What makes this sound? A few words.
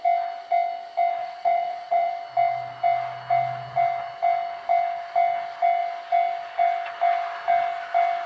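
crossing bell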